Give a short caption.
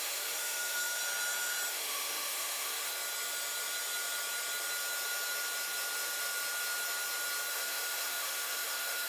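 Handheld craft heat gun blowing steadily on a paper tag to dry sprayed ink, a constant rush of air with a thin steady whine.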